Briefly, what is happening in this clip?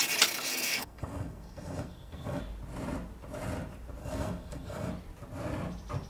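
Hand tools scraping and rubbing on bare wood: small scrapers, sandpaper and a brass wire brush working old paint out of the cracks and corners of a wooden chest of drawers.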